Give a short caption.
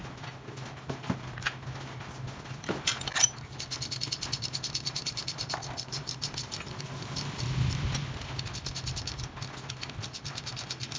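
Hand ratchet with socket driving in the timing chain cover bolts on a Suzuki K6A engine. A few sharp metal clinks come first.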